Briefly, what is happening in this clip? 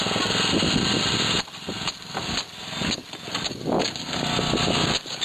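Small petrol engine of a hydraulic rescue-tool power unit running steadily.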